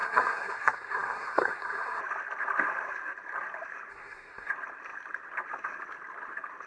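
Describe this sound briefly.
Water splashing and rushing against a sea kayak's hull as it moves through choppy water, with scattered drip ticks.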